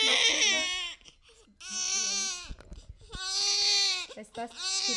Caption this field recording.
14.09.2008, 23:58 little Franca is born, second cry